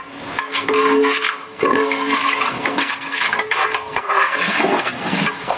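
Biryani masala sizzling in a large aluminium pot as a long metal ladle stirs and scrapes through it, with scattered knocks of the ladle against the pot. A low steady tone sounds for a couple of seconds about half a second in.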